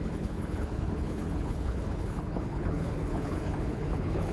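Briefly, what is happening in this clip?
Passenger train carriage running on the rails, heard from inside the compartment: a steady loud rumble and rattle.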